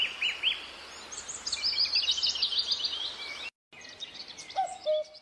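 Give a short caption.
Birds chirping in quick, repeated trills over a steady outdoor hiss.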